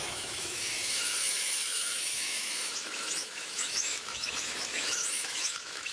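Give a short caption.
Electric motors of 1/10-scale RC drift cars whining up and down in pitch as they speed up and slow down, with tyres scrubbing and squealing on asphalt while the cars slide.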